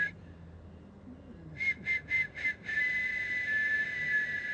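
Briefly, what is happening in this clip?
A whistle blown in a pattern: five short blasts.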